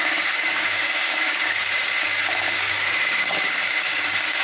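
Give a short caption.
Handheld electric mixer with a whisk attachment running steadily in a glass bowl of thick cooked pudding, a constant motor whine.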